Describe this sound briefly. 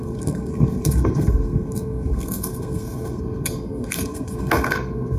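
Two people biting into and chewing crunchy square crackers close to the microphone: irregular crisp crunches over steady chewing.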